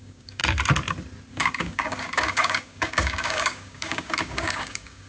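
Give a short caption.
Hard plastic parts of an Earth Chemical battery-powered mosquito repeller and its mesh refill cartridge being handled.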